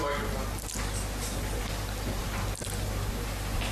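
Steady low hum of a conference room's sound system, with a faint, distant voice in the first half-second and a few light clicks.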